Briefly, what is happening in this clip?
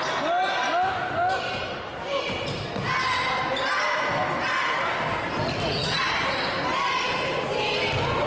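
Basketball bouncing on a hardwood gym floor during play, under a steady din of crowd and bench voices echoing in a large gymnasium.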